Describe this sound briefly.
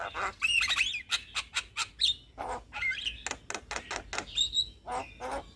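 Young Javan myna (jalak kebo) singing nonstop: a rapid, varied jumble of harsh squawks, sharp clicks and short whistled notes that slide up and down.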